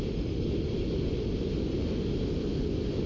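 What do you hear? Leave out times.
Wind buffeting the microphone of a GoPro mounted outside a Toyota Tundra pickup as it drives a dirt road: a loud, steady low rumble, with the truck's running noise beneath it.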